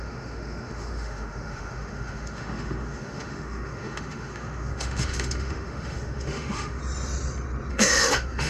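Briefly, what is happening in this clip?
Lada Niva's engine revving as it drives through snow.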